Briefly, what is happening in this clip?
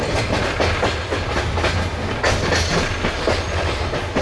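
Passenger train coach rolling along the track: a steady low rumble from the wheels, with irregular clicks and knocks as they pass over rail joints.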